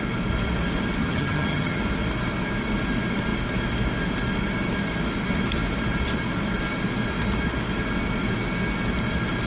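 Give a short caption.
Steady hum and hiss of a computer recording setup, with a few faint, scattered keyboard key clicks as numbers are typed into a spreadsheet.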